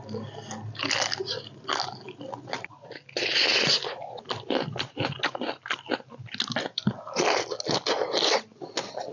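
A person biting into and chewing crunchy food: an irregular run of sharp crunches with one longer, louder crunch about three and a half seconds in.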